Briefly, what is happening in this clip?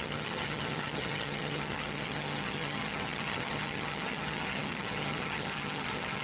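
Stationary diesel engine powering a sawmill, running steadily at an even speed.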